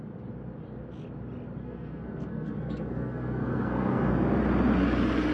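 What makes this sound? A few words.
boat engine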